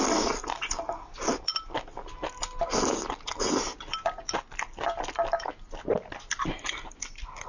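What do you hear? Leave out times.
Noodles being slurped and chewed up close: several long slurps.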